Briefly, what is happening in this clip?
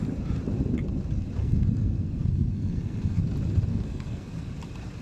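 Steady heavy rain.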